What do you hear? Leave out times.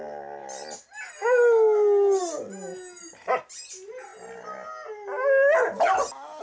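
Chocolate Labrador retriever howling: two long drawn-out howls that slide down in pitch at their ends.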